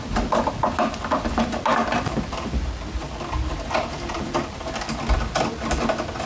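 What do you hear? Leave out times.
Long T15 Torx driver working the screws out of a Macintosh Plus's plastic back case: a run of irregular light clicks and taps, with a few sharper ones.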